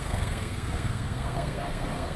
Vegetable market, motorcycle, The sound of vendors
Hsinchu City, Taiwan